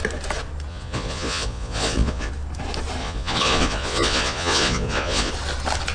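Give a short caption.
A small box of parts being opened and handled by hand on a workbench: scattered rustling, scraping and light knocks of packaging.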